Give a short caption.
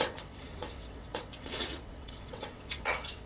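A metal spoon and chopsticks clinking and scraping against a stainless steel pot of ramen.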